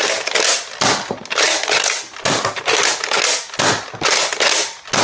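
Nerf Modulus dart blaster being primed and fired over and over: sharp plastic clacks, each with a brief rush of air, about twice a second.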